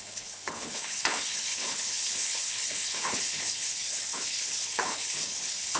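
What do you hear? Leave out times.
Sliced onions and dried red chillies sizzling in oil in a kadai, with a steady high hiss, while a metal spoon stirs them, scraping and tapping against the pan.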